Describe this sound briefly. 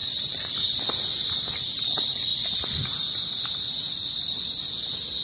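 Steady high-pitched insect chorus droning.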